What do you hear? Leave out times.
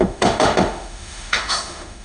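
Metal kitchen utensils and dishes being handled on a counter.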